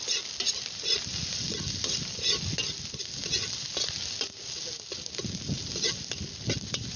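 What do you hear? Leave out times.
Chopped garlic, onion and ginger sizzling in hot oil in a wide metal wok, with a metal ladle scraping and clinking against the pan as it stirs.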